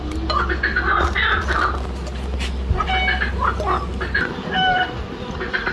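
Chickens clucking: a run of short pitched calls, one every second or so.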